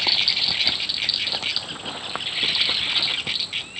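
Steady, high insect chorus, crickets or cicadas buzzing together, with a few faint rustles and clicks from handling in the grass at the water's edge.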